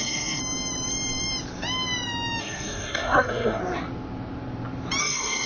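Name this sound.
dog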